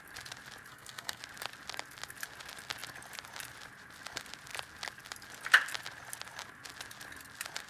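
Irregular crackling and crunching of footsteps through dry grass, twigs and leaves, with one sharp loud crack about five and a half seconds in and a faint steady high whine underneath.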